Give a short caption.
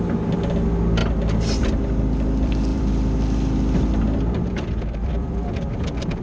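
CAT 304 CR mini excavator working dirt: its diesel engine and hydraulics run steadily, with a pitch that shifts as the load changes. Frequent knocks and clanks from the bucket and tracks come through.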